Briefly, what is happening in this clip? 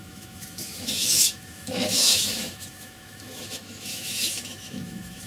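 A sheet of heavy painting paper rubbing and sliding against the table top as it is turned.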